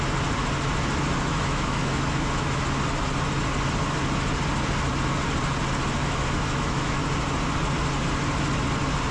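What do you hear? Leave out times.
Helicopter in steady flight: constant turbine and rotor noise with a strong, steady low drone that doesn't change.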